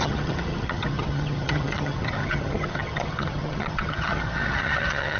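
Toy remote control car driving on concrete: a low steady motor hum with scattered light clicks and rattles, growing louder over the last second or so.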